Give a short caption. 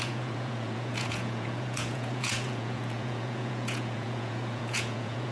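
A 3x3 speed cube's layers being turned by hand: a string of short, sharp plastic clicks at an uneven pace, about ten in all.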